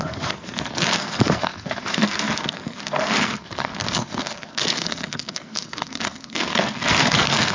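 Thin plastic carrier bag crinkling and rustling as litter is put into it, loudest near the end.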